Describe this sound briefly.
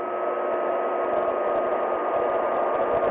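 CB radio channel carrying a keyed-up transmission with no speech: radio static with steady whistling tones.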